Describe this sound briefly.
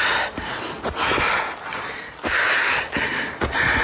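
A climber's heavy, hard breathing from exertion at high altitude.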